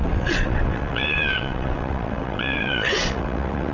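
A young woman crying quietly: a breathy gasping sob about half a second in and another at three seconds. Between them come two short, animal-like cries.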